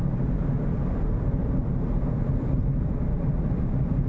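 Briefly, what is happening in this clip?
Steady drone of a moving vehicle's engine with road and wind noise while driving.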